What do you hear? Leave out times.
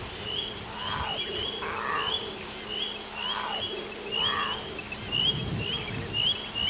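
Birds calling, with scattered chirps and short falling whistles.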